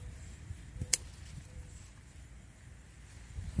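A single sharp snip of hand-held garden scissors cutting through a pepper stem about a second in. Under it runs a low rumble of phone-handling noise, with a louder handling bump near the end.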